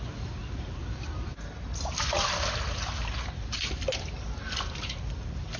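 Water poured from a plastic scoop over a woven basket of food, splashing briefly about two seconds in, then dripping and trickling.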